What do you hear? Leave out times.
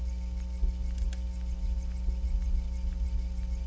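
Steady low rumble under a constant hum of several steady tones, with faint scattered ticks.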